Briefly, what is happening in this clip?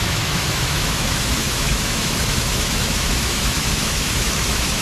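Keila waterfall's water pouring over a rock ledge, a steady rush.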